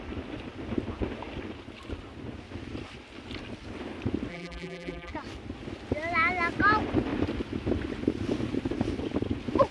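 Wind buffeting the microphone over the rustle and swish of rice stalks and shallow paddy water as a person wades through a flooded rice field. A short high-pitched call, two quick rising-and-falling notes, comes about two-thirds of the way through.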